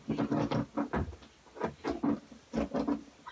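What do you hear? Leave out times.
Things being handled and put away while tidying a bedroom: an irregular run of light knocks, bumps and rattles.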